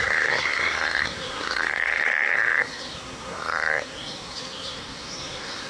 Frog pond, Mooste, Estonia - frog pond with Ranna lessonae
local frog pond in Mooste with Rana lessonae or 'pool frog'.